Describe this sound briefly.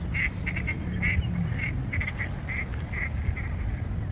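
Outdoor ambience of wind rumbling on the microphone, with birds calling.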